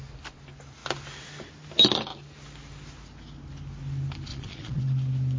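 Plastic makeup compacts and boxed palettes clicking and clacking as they are picked up and handled, with one sharp clack a little over one and a half seconds in. Underneath runs a steady low hum that grows louder near the end.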